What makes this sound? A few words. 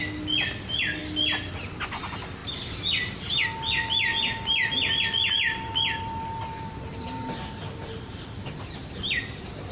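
animal chirps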